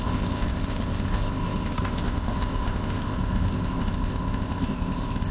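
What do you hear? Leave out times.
Boat motor running steadily at trolling speed: an even drone with a constant whine, over the wash of water along the hull.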